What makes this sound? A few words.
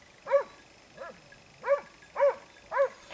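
dog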